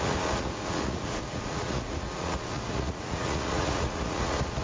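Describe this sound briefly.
Tow boat's engine running steadily at towing speed, with water rushing past the hull and wind buffeting the microphone.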